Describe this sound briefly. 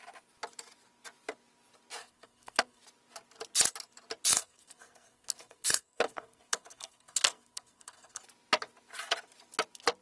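Pallet-board slats being handled, knocked together and set down on a wooden workbench: irregular wooden knocks and clatter, some sharp and loud, over a faint steady hum.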